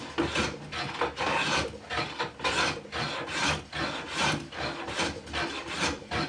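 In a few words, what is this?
hand plane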